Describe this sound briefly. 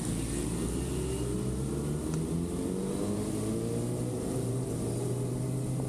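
Kawasaki ZX-6R inline-four engine running as the bike rides in traffic.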